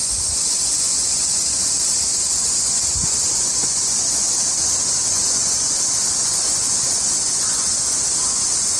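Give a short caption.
Steady high-pitched drone of a summer cicada chorus.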